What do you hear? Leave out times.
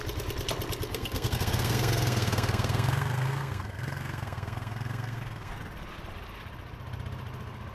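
Suzuki GN125H motorcycle's single-cylinder four-stroke engine running steadily, with an even stream of firing pulses.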